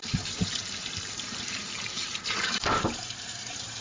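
Tap water running into a stainless steel sink full of soaking beef bones, a steady splashing, with one sharp knock about three seconds in.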